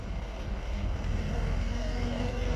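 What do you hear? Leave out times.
Ghazi farm tractor's diesel engine running steadily under load, pulling a five-tine plough through the soil.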